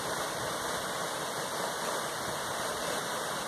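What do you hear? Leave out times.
Waterfall pouring down a rock face and splashing into a pool below: a steady, even rush of falling water.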